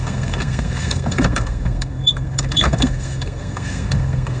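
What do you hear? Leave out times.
Kia K5 idling, heard from inside the cabin as a steady low hum.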